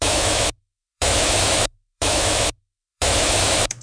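Pink noise played back as a looped kick-and-snare pattern: each burst is pink noise recorded at the level of the kick or snare stem. The bursts are even hiss about half a second long, starting about once a second, each stopping abruptly with silence in between.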